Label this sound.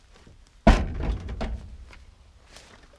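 truck seat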